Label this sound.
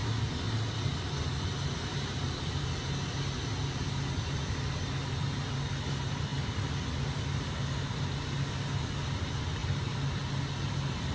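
engine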